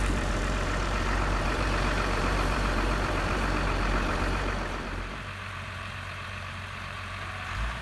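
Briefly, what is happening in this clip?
Steyr CVT 150 tractor's diesel engine idling steadily.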